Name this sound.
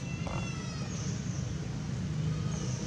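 engine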